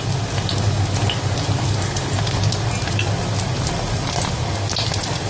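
Battered gimbap slices frying in hot oil in a stainless steel pot: the oil sizzles with scattered small pops and crackles, the sharpest pop about five seconds in. A steady low hum runs underneath.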